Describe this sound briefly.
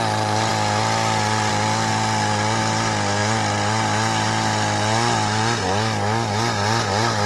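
Petrol chainsaw, a two-stroke, running at high revs while cutting through a fallen tree trunk.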